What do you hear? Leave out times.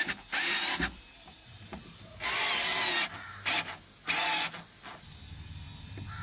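Cordless drill/driver backing out the door speaker's mounting screws. It runs in several short bursts.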